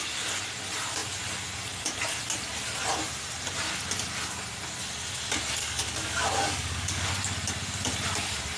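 Paneer cubes frying in masala in a kadai, sizzling steadily while a spatula stirs them and scrapes and clicks against the pan. A low steady hum runs underneath.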